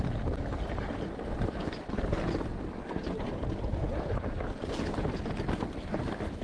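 Enduro motorcycle being ridden off-road, its engine noise mixed with heavy wind buffeting on the microphone.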